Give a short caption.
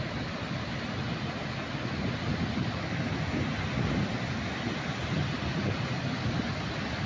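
Water pouring over a wide concrete weir and crashing into the foaming pool below.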